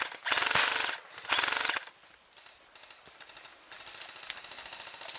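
Airsoft electric M14 rifle firing three short full-auto bursts, each a fast mechanical clatter with the gearbox motor whining. Softer rapid ticking follows through the rest.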